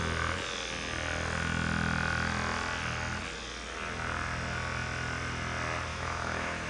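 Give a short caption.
Hypervolt percussion massage gun running, hammering on the muscles of the upper back and neck, its steady buzzing hum dipping briefly a few times as it is lifted and moved along the muscle.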